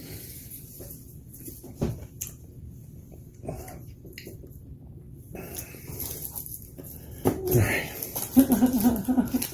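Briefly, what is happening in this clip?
Plastic snack wrappers crinkling and rustling in short crackles as a packet is handled.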